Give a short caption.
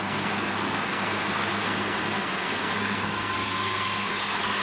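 Kubota DC70 Plus rice combine harvester running under load as it cuts and threshes lodged rice. Its diesel engine and threshing machinery run steadily, with a steady high whine over the engine hum.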